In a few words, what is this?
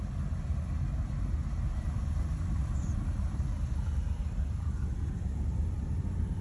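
car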